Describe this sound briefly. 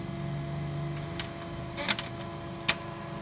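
HP Color LaserJet M277n colour laser printer running its calibration cycle.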